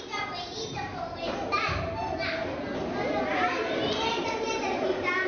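Many children's voices chattering and calling out together, high-pitched and overlapping, with no single clear speaker.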